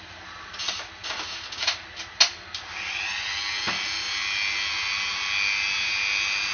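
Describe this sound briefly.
Handheld rotary tool cutting a carbon-fibre tube: a few knocks and clicks as it is handled.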